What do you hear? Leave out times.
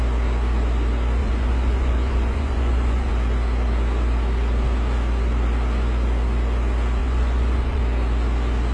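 Steady low drone with a faint hum from an unseen machine, unchanging throughout.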